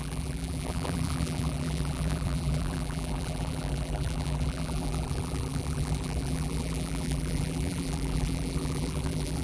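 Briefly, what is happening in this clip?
2008 Chevrolet Silverado 3500HD's 6.6 L Duramax V8 turbodiesel idling steadily.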